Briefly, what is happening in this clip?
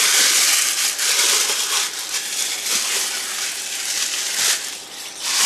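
White packing wrap being rustled and peeled off a mini batting helmet by hand.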